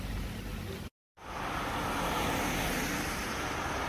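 Road traffic: vehicle engines and tyres rumbling steadily. About a second in the sound cuts out completely for a moment, then returns as a steady hiss of tyres on asphalt as a car drives toward the microphone.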